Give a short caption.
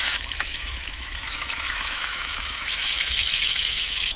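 Birds chirping while raw meat is handled and cut on a wooden chopping board.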